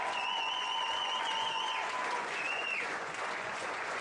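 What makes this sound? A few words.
audience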